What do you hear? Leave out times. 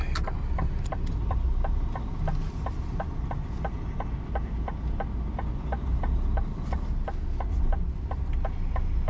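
Heavy truck's diesel engine idling, heard from inside the cab as a steady low hum with a fast, even ticking, while rain falls on the cab.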